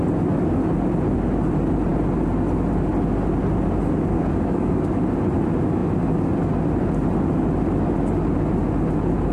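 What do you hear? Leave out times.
Steady cabin drone of an Airbus A320-family jet airliner in cruise, heard inside the cabin: an even, deep rush of engine and airflow noise that holds at one level throughout.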